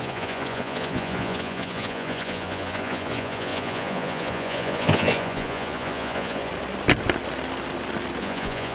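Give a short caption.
Steady rain falling, a dense patter of drops on the ground and gear.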